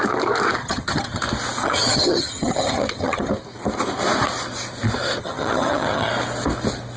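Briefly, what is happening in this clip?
Handling noise from a phone being moved about: irregular clicks, bumps and rustling on its microphone.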